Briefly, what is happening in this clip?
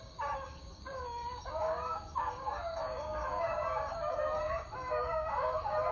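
Pack of beagles baying on a rabbit's trail.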